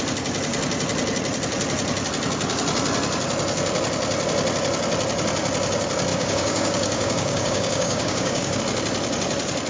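Multi-needle commercial embroidery machine stitching at speed: a steady, fast, even clatter of the needle bar.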